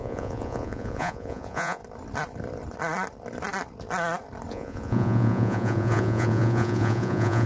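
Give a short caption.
Engine-powered tree equipment: irregular short revving bursts.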